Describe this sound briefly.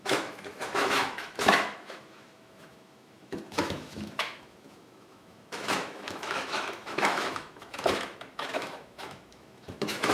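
Cats rustling and scratching in a cardboard box of crumpled packing paper: irregular bursts of paper crinkling and cardboard scraping, some much louder than others.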